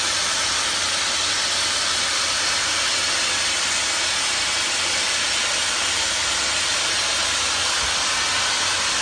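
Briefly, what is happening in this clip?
Wet abrasive blasting nozzle spraying a high-pressure jet of water and grit against a riveted steel caboose side, stripping the paint: a loud, steady hiss.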